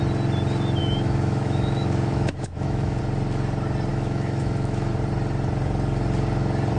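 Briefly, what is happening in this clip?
A machine or engine running steadily with a low hum, its tone shifting slightly at several abrupt breaks.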